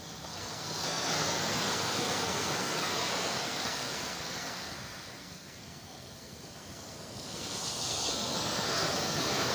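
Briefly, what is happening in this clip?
Small sea waves breaking and washing up a sandy beach.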